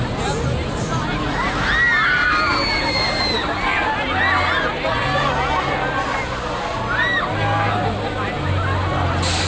Voltairestr, Weihnachtsmarkt - Revolution
07.12.2008 17:30 Weihnachtsmarkt, Rummelplatz, gefährliches Fahrgeschäft namens Revolution... / christmas market, dangerous fun ride called Revolution
Berlin, 7 December